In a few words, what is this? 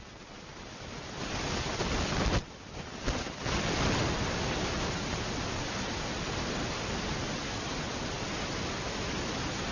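static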